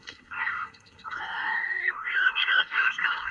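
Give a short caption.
Honking bird calls.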